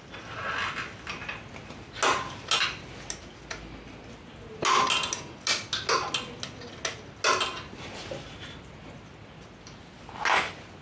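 Hand tools clinking and clicking against the steel bolt and gear-shift lever of a motorcycle engine: about seven scattered sharp metallic clicks, the loudest about five seconds in and near the end, with a soft scrape about a second in.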